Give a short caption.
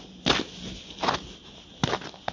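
Footsteps of boots walking through deep fresh snow.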